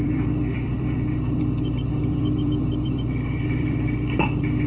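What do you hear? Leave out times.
Steady low hum of a running appliance in a small kitchen, with three light knocks.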